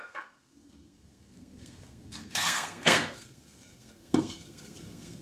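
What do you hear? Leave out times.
Handsaw cutting into the joints of an old wooden window frame.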